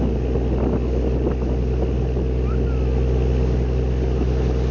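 Sightseeing boat's engine running steadily under way, a constant low drone.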